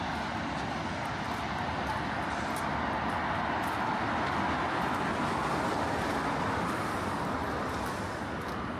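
Road traffic on a rain-wet street, with tyres hissing on the wet surface. The hiss swells as a vehicle passes around the middle and then fades.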